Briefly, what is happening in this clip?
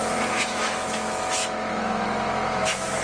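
A steady mechanical hum with a hiss over it, broken now and then by brief knocks.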